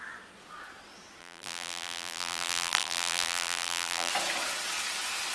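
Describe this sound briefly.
Shredded cassava pieces deep-frying in hot oil.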